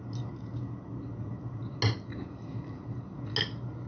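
Metal spoon and fork clinking against a ceramic dinner plate during eating: two sharp clinks, about two seconds in and again a second and a half later, with a few lighter taps before them.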